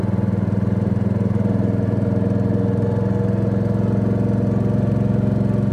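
Small boat engine running steadily under way, a constant low drone that does not change.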